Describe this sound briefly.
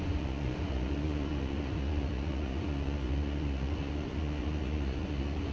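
Volvo B7TL double-decker bus driving, heard inside the upper deck: a steady low rumble with a constant whine over it, the vacuum-cleaner-like 'hoover' sound.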